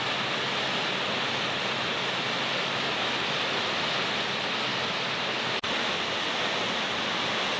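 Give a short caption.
Small waterfalls and a mountain stream rushing over stones: a steady rush of water that does not let up.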